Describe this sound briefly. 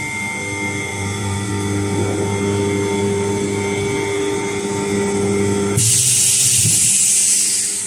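DZ-600/2SB double-chamber vacuum packing machine running its cycle: the vacuum pump hums steadily while the chamber is evacuated.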